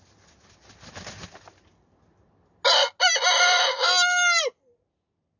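Rooster crowing once, a loud cock-a-doodle-doo about two and a half seconds in that lasts under two seconds, its last note falling away at the end. A softer rustle of movement comes just before it.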